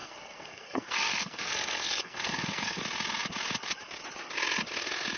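Sandpaper rubbed by hand over the wood of a stool in repeated rasping strokes, with one sharp knock about half a second in.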